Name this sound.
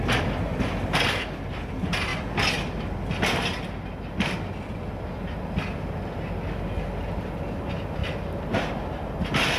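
freight train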